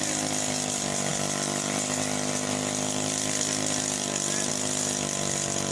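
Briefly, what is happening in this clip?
Racing go-kart engine held at high revs through a tyre-smoking burnout.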